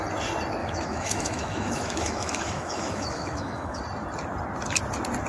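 Small birds chirping in short, repeated falling notes over a steady outdoor background rush, with one sharp click about four and a half seconds in.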